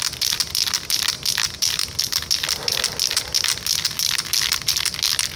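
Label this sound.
spray can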